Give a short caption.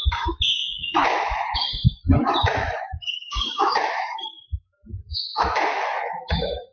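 Squash rally: repeated sharp knocks of the ball off the rackets and court walls, mixed with short high-pitched squeaks of players' shoes on the wooden floor, in a reverberant court.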